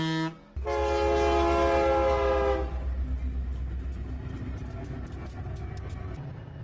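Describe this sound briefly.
Diesel locomotive horns sounding several times.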